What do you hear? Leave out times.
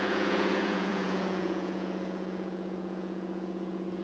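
Two vintage cars driving past one after another, each a swell of engine and tyre noise that rises and fades.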